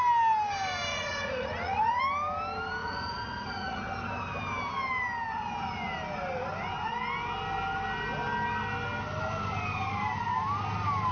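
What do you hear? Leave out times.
Several emergency-vehicle sirens sounding at once as a convoy of police car, fire engines and ambulances passes.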